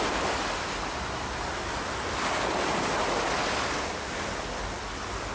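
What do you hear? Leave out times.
Ocean surf.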